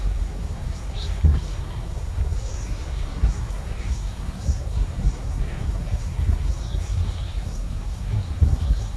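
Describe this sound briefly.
Steady low outdoor rumble with faint, scattered high chirps of small birds throughout.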